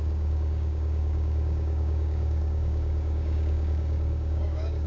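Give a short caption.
Fishing trawler's inboard diesel engine running steadily at about 1000 rpm, heard from inside the wheelhouse as a constant low hum.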